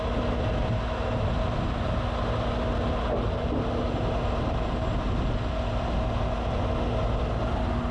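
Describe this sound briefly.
Diesel engine of a Miller Industries Vulcan heavy rotator tow truck running steadily with a deep rumble.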